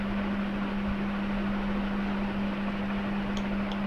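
Steady low hum with an even hiss, like a fan or other appliance running in the room, with a few light clicks near the end as a small spoon taps against the steel mixer-grinder jar.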